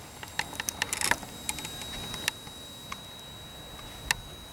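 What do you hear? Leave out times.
Coal hopper cars of a slow-moving freight train rolling past, with a low steady rumble under irregular sharp metallic clicks and clanks from the wheels and running gear.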